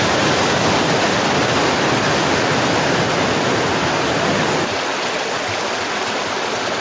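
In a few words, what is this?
river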